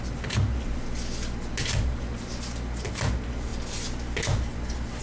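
Trading cards in rigid plastic top loaders handled by gloved hands: faint rustling, with four or five sharp plastic clicks as the cards are swapped.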